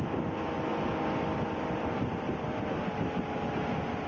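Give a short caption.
Towing motorboat's engine running steadily at speed, with wind buffeting the microphone.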